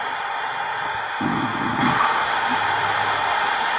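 Steady background hiss. About one and a half seconds in, a brief low murmur is heard, and a faint low hum follows it.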